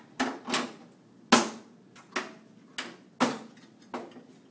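Sharp knocks and clanks as the top piece of a Mills slot machine is fitted back onto the mechanism: about nine irregular knocks, the loudest about a second and a half and three and a half seconds in.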